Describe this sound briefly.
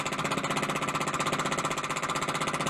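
Cordless DeWalt impact driver hammering galvanized roofing screws through a metal flashing plate into a shipping container's steel roof: a loud, rapid, continuous rattle of impacts.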